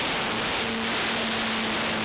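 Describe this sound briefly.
Motor and propeller of a radio-controlled model aircraft, heard from a camera riding on the plane, running loud under a steady rush of noise.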